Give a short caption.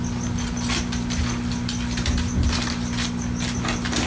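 Savannah monitor lizards' claws clicking and scratching on a hardwood floor as they walk: faint, scattered taps at irregular intervals.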